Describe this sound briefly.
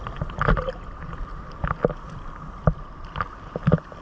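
Choppy seawater sloshing and slapping against a camera held at the surface, with irregular sharp splashes and knocks as the waves hit it.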